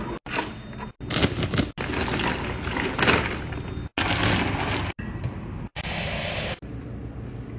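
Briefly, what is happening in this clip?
A quick string of short kitchen sounds, about a dozen, each cut off abruptly by the next: a metal oven dial turned by hand, water at a rolling boil in a pot, and clattering and clinking of things being handled.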